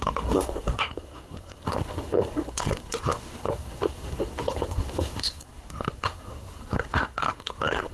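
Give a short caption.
A person biting and chewing black shale clay, with many sharp, irregular crunches.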